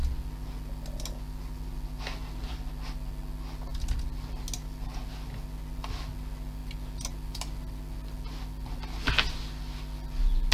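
Computer mouse clicking: short single clicks a second or more apart, over a steady low electrical hum.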